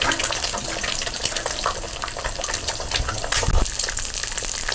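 An egg frying in hot mustard oil in a wok, sizzling with steady crackles. A dull knock comes about three and a half seconds in.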